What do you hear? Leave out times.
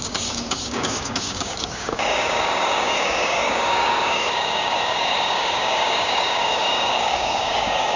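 A hand trigger spray bottle squirts several times in quick succession.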